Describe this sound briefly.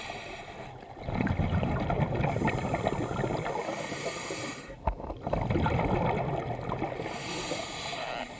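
Scuba diver breathing through a regulator underwater.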